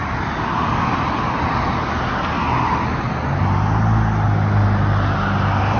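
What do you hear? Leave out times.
Road traffic passing on a bridge roadway.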